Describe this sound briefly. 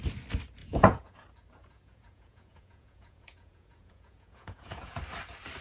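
Soft rubbing and scraping from a vinyl record and its sleeve being handled and laid on a floor.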